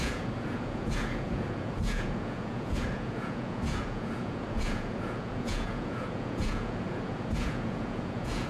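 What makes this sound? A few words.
breathing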